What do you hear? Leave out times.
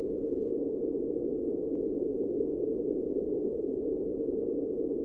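A steady, unchanging low drone with no rhythm, breaks or changes in pitch.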